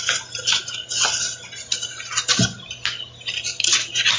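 A sheet of paper being folded by hand: faint, irregular rustles and small crisp clicks as the paper is moved and the creases are pressed down.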